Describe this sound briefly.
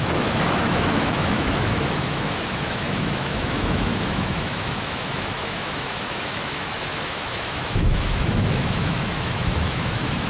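Steady rain with thunder.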